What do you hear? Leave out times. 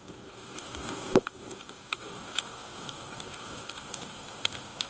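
Underwater sound through an action camera's housing.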